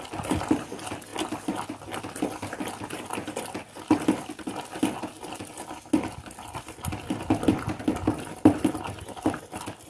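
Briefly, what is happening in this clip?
Thick homemade liquid soap being stirred by hand with a long plastic paddle in a plastic tub: irregular wet sloshing and squelching strokes as water is mixed in.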